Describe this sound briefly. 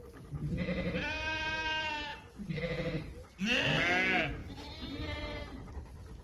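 Zwartbles sheep bleating: about nine separate calls in a row, some deep and some higher-pitched.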